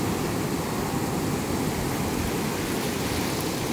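Ocean surf washing in around the feet, with wind buffeting the microphone: a steady, even rush, heaviest in the low end.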